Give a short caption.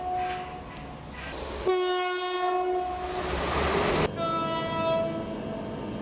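A run of British train two-tone horns, one train after another: short blasts, often a pair of notes at two different pitches, each clip cut off abruptly, with the rushing noise of passing trains between the horn blasts.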